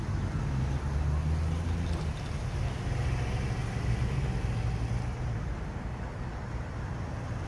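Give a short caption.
A steady low outdoor rumble that swells and fades slowly, with a couple of faint ticks.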